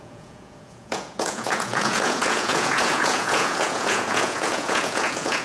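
Audience applauding, starting suddenly about a second in: many hands clapping at once.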